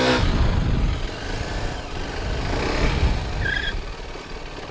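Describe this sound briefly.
Motorcycle engines.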